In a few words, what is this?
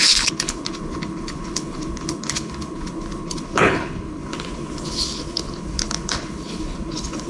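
whisk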